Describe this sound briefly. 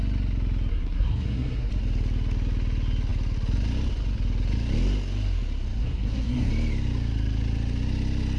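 BMW R 1250 GS Adventure's boxer-twin engine running under way, its revs rising and falling again and again with the throttle.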